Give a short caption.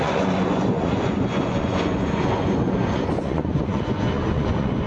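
Engines of twin-engine jet airliners climbing out overhead after takeoff: a loud, steady roar with a whine that slowly falls in pitch as the plane passes.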